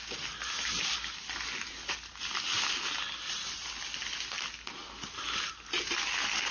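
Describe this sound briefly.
Bubble wrap and plastic packaging crinkling and rustling as hands pull it off a stainless steel kettle, uneven and stop-start, with a few sharper crackles.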